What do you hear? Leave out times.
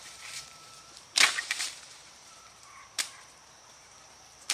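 A long wooden pole whacking the branches of a walnut tree to knock the nuts down.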